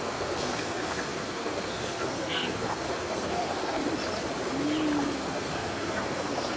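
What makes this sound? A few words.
stream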